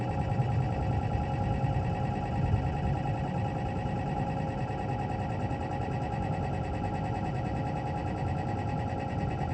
Inferno Crossing Ticks for World Listening Day 2011